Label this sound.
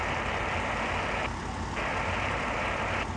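hiss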